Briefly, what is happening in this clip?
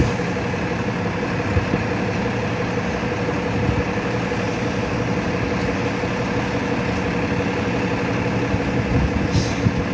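Bus engine idling steadily.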